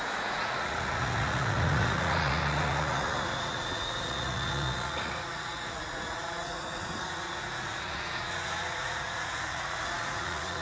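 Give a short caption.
UpAir One quadcopter's propellers whining steadily as it descends and sets down.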